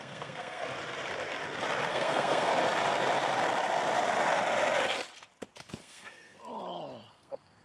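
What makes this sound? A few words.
skateboard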